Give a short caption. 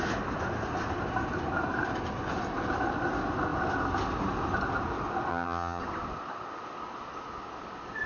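Electric trams running over street track and curves below, with wheel-on-rail rumble and a steady high whine from the wheels.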